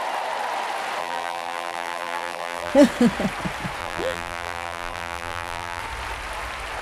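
A large audience applauding steadily, a dense even wash of clapping, with a brief laugh from a voice about three seconds in.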